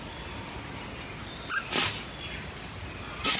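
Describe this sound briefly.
A rodent caught in a wire-mesh cage trap squeaking: short, sharp high-pitched squeaks in quick clusters, with pauses between.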